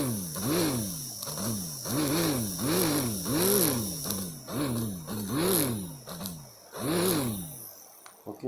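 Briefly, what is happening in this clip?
Two small brushed DC motors with propellers, run from a homemade 12-volt lead-acid battery, whine up and falling back in pitch about a dozen times. The supply wire is tapped on and off the battery terminal, and sparks crackle at the contact.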